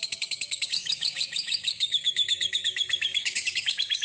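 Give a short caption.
Lovebird's ngekek.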